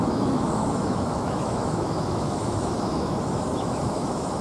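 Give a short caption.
Steady rumble of distant aircraft engines across an airport, an even noise with no distinct events.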